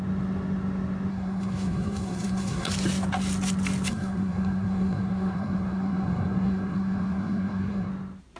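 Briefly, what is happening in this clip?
A steady motor hum with one clear pitch.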